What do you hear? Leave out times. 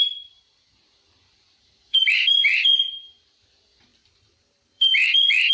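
Caged sooty-headed bulbul (kutilang) singing.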